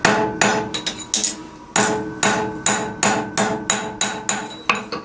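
Hand hammer driving a tapered steel drift into a punched hole in a small hot bar on the anvil, shaping the hole: a steady run of sharp ringing strikes, about two to three a second, growing fainter toward the end.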